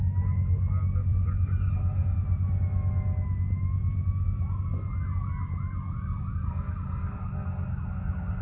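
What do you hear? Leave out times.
Fire engine siren heard from inside the cab, wailing slowly up and down, with a faster yelping warble over it at times. Under it runs the steady low drone of the truck's engine.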